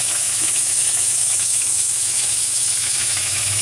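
A whole fish sizzling steadily as it pan-fries in hot oil in a non-stick frying pan.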